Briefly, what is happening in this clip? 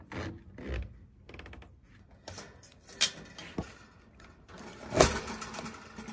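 Gear being handled and set down: a run of scattered knocks, clatter and rustling.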